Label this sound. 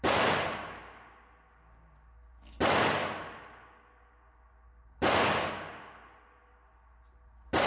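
revolver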